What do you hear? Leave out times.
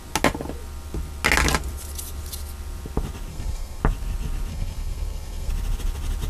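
Soft rubbing of oil pastel and a paper blending stump on a painted board, over a low steady hum.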